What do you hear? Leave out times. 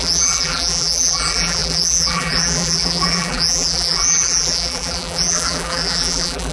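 Many small birds chirping and twittering over a steady background hiss, from a looped stock nature-sounds track.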